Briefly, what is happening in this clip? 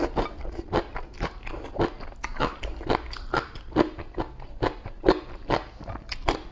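Close-miked chewing of crisp food, a dense run of short crunches, louder in a few stretches.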